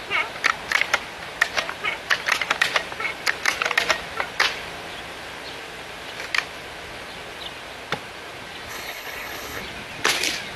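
A quick run of sharp clicks and taps, then a single short, quiet crack about ten seconds in: a Seneca Dragonfly Mk2 .22 pump-up air rifle firing on 10 pumps through a Donnie FL moderator, "mouse fart quiet".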